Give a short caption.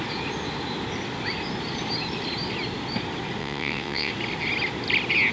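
Wild birds calling at a watering hole.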